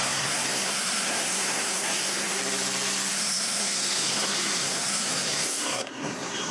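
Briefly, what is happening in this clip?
Pressure washer spraying a striped bass to blast its scales off: the steady hum of the pump motor under the loud hiss of the water jet.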